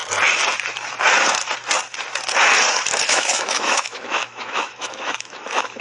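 Refrozen block ice coated in matcha powder being bitten and chewed close to a clip-on microphone: loud, dense crunching for the first four seconds, then sharper, scattered cracking as the chewing goes on.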